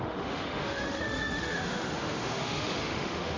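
Jet airliner on landing approach, a Boeing 767-381ER: engine whine and rushing air swell in the middle and the whine drops slightly in pitch as it passes, over wind noise on the microphone.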